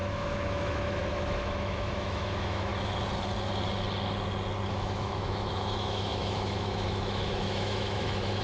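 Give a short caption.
Large farm tractors' diesel engines running steadily under load as they push and pack chopped corn silage on the pile.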